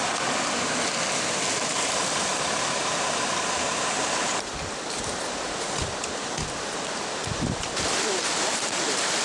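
Steady rush of a fast-flowing river. About halfway through it drops back and a few dull thumps sound, then the rush comes back up.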